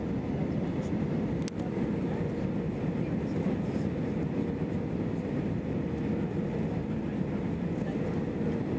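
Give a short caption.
Steady rumble of engine and airflow noise inside the passenger cabin of an Airbus A319 descending on approach, with a faint steady hum running under it.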